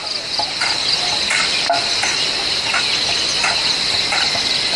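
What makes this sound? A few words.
insects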